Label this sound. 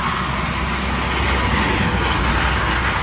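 combine harvester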